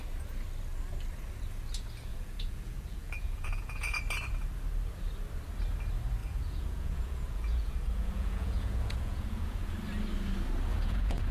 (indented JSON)
{
  "title": "refrath, siebenmorgen, altglascontainer",
  "description": "soundmap refrath/ nrw\nungeleerte altglascontainer an der strasse, mittags, passantenbeschwerden und neue flaschen\nproject: social ambiences/ listen to the people - in & outdoor nearfield recordings",
  "latitude": "50.96",
  "longitude": "7.11",
  "altitude": "75",
  "timezone": "GMT+1"
}